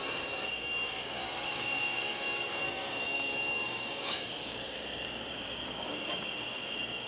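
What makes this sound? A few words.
table saw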